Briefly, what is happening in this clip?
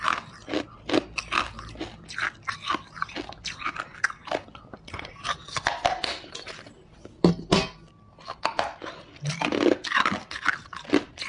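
A person biting and chewing hard ice: a fast, irregular run of sharp crunches and cracks, with a brief pause late on.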